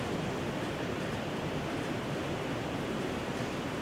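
Steady, even hiss of room noise, with no distinct events.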